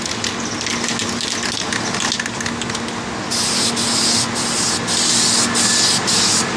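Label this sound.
spray can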